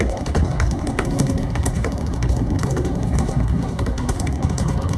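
Typing on a laptop keyboard: quick, irregular key clicks, with a faint steady hum underneath.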